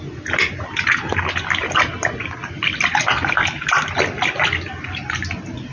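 Water splashing and sloshing in a plastic tub as a hand dunks and scrubs a small toy car: a run of small splashes begins about half a second in and dies away near the end.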